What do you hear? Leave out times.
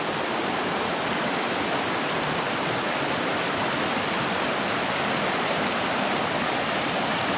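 Rushing river water: a steady, unbroken rush.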